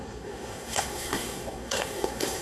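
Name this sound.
clicks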